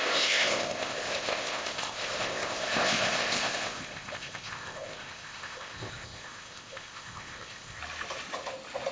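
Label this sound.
water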